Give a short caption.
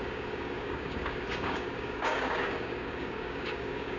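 Workshop ambience: a steady mechanical hum from running machinery.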